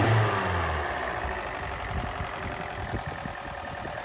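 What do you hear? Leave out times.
Hyundai Elantra's 2.0-litre four-cylinder engine idling.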